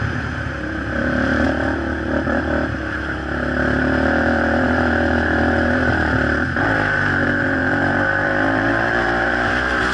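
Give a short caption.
Enduro motorcycle engine running hard on a dirt trail, its pitch repeatedly rising and falling as the rider works the throttle and gears.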